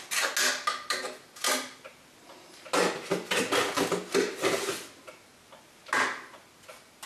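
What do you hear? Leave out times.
Hand-work noises: a plastic bag crinkling and hands knocking and rubbing against a black sheet-metal stove pipe, with many sharp clicks and clinks.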